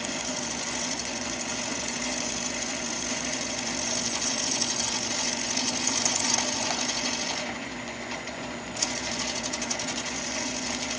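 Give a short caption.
Wood lathe turning a glued-up blank of mixed hardwoods.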